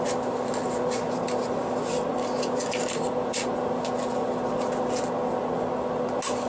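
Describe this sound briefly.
Scattered sharp clicks and knocks of objects being handled on a wooden workbench.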